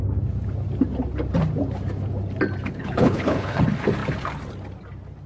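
Sea water splashing and sloshing around a boat in irregular splashes, loudest a little past the middle and dying away near the end.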